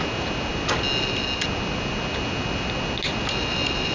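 Plastic Lego bricks being handled and pressed together: a few sharp, short clicks, the loudest a little past three seconds in, over a steady hiss with a faint high whine.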